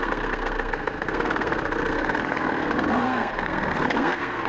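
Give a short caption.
Enduro dirt bike engine revving up and down without a break, its pitch rising and falling with each turn of the throttle, with a few sharp knocks over rough ground.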